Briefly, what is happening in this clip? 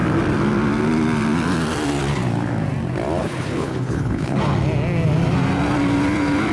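Motocross bike engines revving hard and easing off over and over, their pitch rising and falling as riders accelerate around the dirt track, several bikes at once.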